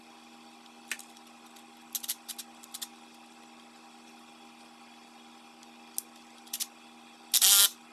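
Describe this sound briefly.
Scattered clicks and clinks of a nut driver tightening a worm-gear hose clamp on a silicone intercooler-pipe coupler.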